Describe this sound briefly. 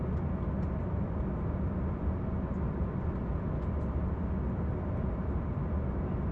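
Steady airliner cabin noise of an Embraer E195 in cruise: the constant roar of its turbofan engines and the airflow over the fuselage, heard from inside the cabin, with a few faint clicks.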